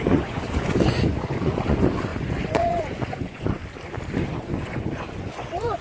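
Wind buffeting the microphone, an uneven, gusty rumble.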